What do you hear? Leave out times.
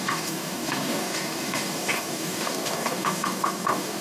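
Halved green chili peppers being coated in flour by hand on a ceramic plate: soft scattered taps and clicks of the peppers and fingers against the plate, over a faint steady hum.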